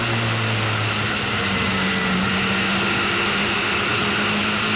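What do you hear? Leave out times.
Lola T496 racing car's engine heard from onboard at full race effort.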